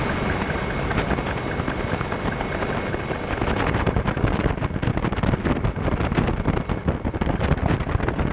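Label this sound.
aircraft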